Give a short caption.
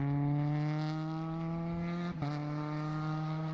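Rally car engine running hard on a gravel stage, its pitch climbing as it accelerates.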